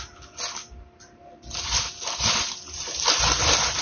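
Plastic snack packaging rustling and crinkling as packs are handled: a few soft rustles, then loud continuous crinkling from about one and a half seconds in.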